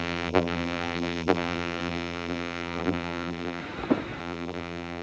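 Railway passenger coaches rolling slowly past, a steady rumble of wheels on the rails with four sharp clacks as wheels cross rail joints, fading as the last coach moves away.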